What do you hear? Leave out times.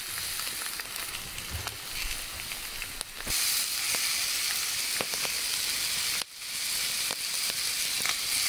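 Sausages frying in a frying pan over a campfire.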